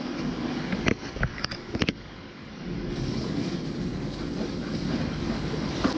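A hose nozzle spraying at a Lely robotic milker's arm: a steady hiss starts about halfway through and cuts off at the end, over a steady machinery hum, with a few sharp knocks in the first two seconds.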